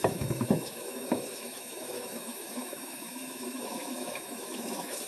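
Kitchen tap running steadily into the sink, rinsing cooked rice in a colander, with a few light knocks in the first second and a half.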